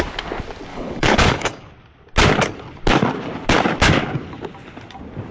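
Duck hunters' shotguns firing a quick volley at a flock of ducks: about five sharp blasts over three seconds, then another right at the end.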